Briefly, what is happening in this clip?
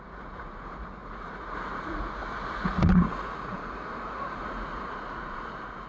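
Steady rush of a white-water rapid on the Ganges around a rafting raft.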